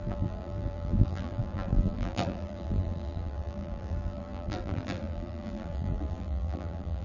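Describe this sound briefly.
Cat 320C excavator's diesel engine running steadily while the machine digs, with a steady hum over the drone and repeated sharp clanks and scrapes from the bucket working soil and stones.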